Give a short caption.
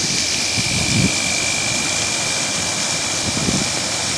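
Automatic truck tyre washer running: many pressurised water jets from the nozzle bars spraying and splashing onto the steel grates in a loud, steady rushing hiss, with a thin steady whine underneath.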